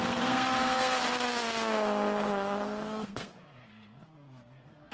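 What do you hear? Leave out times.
Ford Focus RS RX rally car's turbocharged four-cylinder engine held at high revs while drifting, the note rising and falling.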